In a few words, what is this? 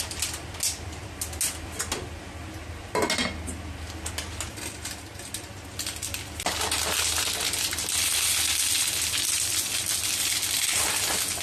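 frying pan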